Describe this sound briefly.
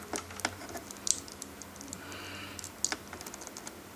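Small, irregular plastic clicks and taps from a jointed S.H. Figuarts action figure and its hand-held accessory being handled and posed.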